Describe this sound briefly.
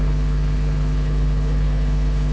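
Steady electrical mains hum.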